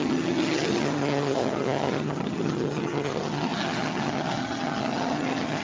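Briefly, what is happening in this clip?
Supermodified race cars' V8 engines running hard around a paved oval in practice, several cars at once.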